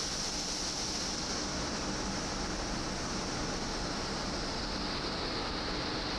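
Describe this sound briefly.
Steady factory-floor machinery noise: a constant rushing hiss over a low machine hum.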